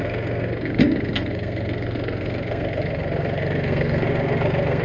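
John Deere tractor's diesel engine idling steadily while the front loader lowers a hanging load, its note rising slightly about three seconds in. A single sharp knock about a second in.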